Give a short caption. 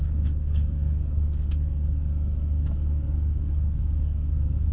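A diesel engine idles steadily with a loud, constant low hum, heard inside a semi-truck cab.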